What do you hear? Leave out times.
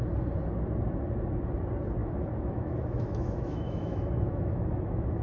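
Steady rumble of road and car noise inside a moving car's cabin.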